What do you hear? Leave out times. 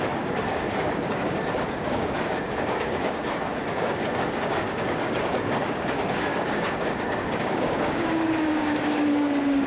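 Belt-driven pulleys, shafting and gearing beneath a steam-powered sawmill running, a dense steady clatter of many rapid knocks.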